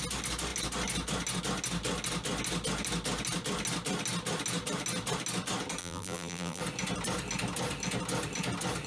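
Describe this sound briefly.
Homemade five-cylinder compressed-air engine running on the bench: a rapid, even rattle of mechanical knocks.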